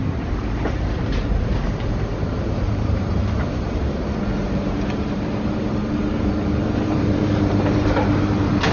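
Steady low mechanical hum of a snack bar's kitchen and refrigeration equipment, with a steady low tone joining in about four and a half seconds in.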